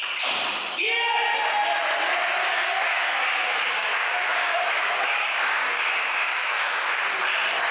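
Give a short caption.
Table tennis rally.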